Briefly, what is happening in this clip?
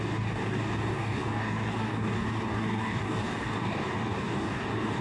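Sonalika DI 750 diesel tractor running steadily while driving a Dasmesh straw reaper, the engine's low hum under the continuous rush of the reaper's threshing drum and straw blower.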